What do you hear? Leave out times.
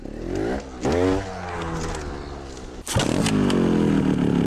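Trials motorcycle engine revved in several quick throttle blips, its pitch rising and falling.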